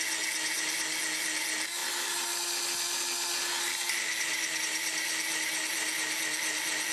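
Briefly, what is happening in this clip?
Granberg 12-volt bar-mounted chain grinder running without a break, its small grinding stone sharpening chainsaw cutter teeth.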